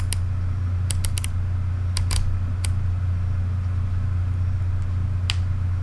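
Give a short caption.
Fujifilm X-T30's top-plate dials and the 23mm f1.4's aperture ring being turned by hand: scattered sharp detent clicks, some in quick runs of two or three. A steady low hum lies under them throughout.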